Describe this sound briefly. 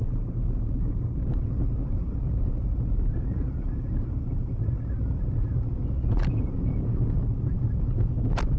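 Steady low rumble of road and engine noise inside a moving Maruti Suzuki WagonR, picked up by its dashcam microphone while driving on the highway.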